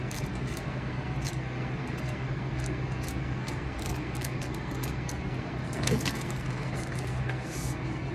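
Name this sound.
wood carving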